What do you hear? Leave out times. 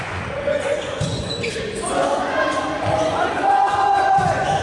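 Indoor volleyball rally in a large, echoing gym.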